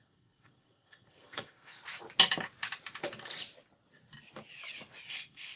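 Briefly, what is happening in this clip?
Paper being handled and rubbed on a craft mat, with a marker pen tapped and set down: several short bursts of rustling and light clicks.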